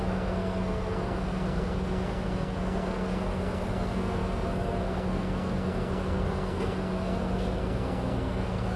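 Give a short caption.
Diesel engines of a Claas Scorpion 756 telehandler and a Fendt 720 Vario tractor running steadily at close range, with a fainter note rising and falling as the telehandler works its boom and grab bucket loading manure.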